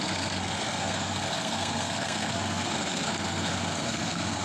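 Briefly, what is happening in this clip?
Kubota DC70Plus rice combine harvester running steadily under load, its diesel engine and machinery working as it cuts and threshes rice, with a steady low pulsing hum.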